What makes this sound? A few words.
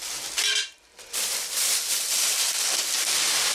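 plastic bag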